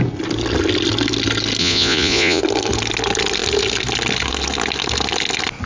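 Water running from the spigot of a plastic water jug into a collapsible camping sink bin, filling it with cold rinse water. The pour stops suddenly near the end.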